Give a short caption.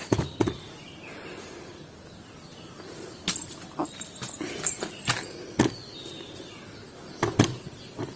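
Stiff stick broom sweeping dry leaves and grit across concrete, in irregular bursts of short scratchy strokes.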